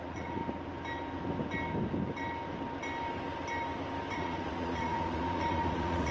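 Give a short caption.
CSX diesel freight locomotive approaching slowly, its engine rumble growing louder.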